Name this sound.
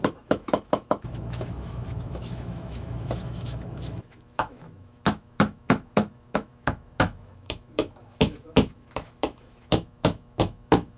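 hammer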